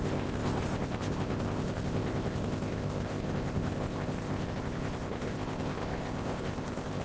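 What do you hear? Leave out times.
Helicopter noise heard from on board.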